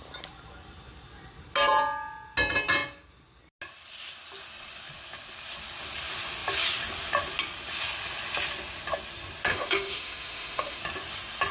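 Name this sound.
frying pan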